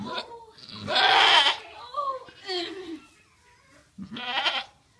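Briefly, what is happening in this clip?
A doe goat in labour bleating several times as the kid in its sac is pushed out.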